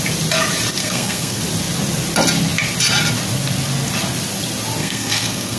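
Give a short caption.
Boondi (gram-flour drops) frying in hot oil with a steady sizzle. A metal slotted ladle and a wire skimmer scrape and tap against the pan again and again as the fried boondi is scooped out.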